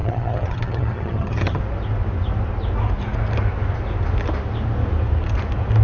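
Syrian hamster nibbling a piece of dry, crisp bread: irregular small crunching clicks from its teeth on the crust, over a steady low hum.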